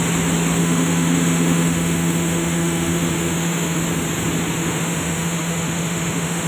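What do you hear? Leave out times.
Grain cleaning and grading machines running: a loud, steady mechanical noise with a low motor hum, the sound of pulses being cleaned and graded.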